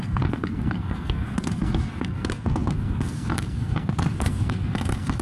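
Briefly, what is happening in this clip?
A fireworks display with many shells bursting in quick succession: a continuous run of overlapping bangs and crackles over a steady low rumble.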